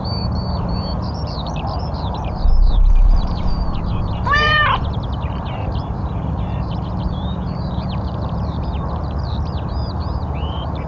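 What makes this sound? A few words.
cat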